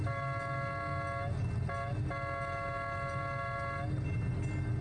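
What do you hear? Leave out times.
Miniature train's horn sounding a chord of several steady notes in two long blasts, one short and one long: the standard grade-crossing signal. A steady low rumble runs underneath.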